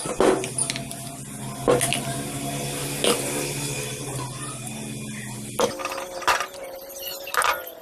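Sharp metallic clinks and knocks, about seven in all, as the drill press's electric motor is taken apart by hand with tools. A steady low hum runs underneath and cuts off suddenly about six seconds in.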